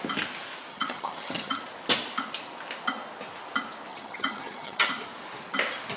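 Footsteps on a hard floor: irregular sharp clicks and soft thumps about two or three times a second, with a louder crunch about two seconds in and again about five seconds in.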